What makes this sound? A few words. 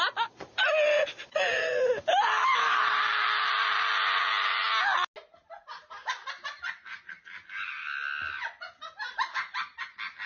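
dog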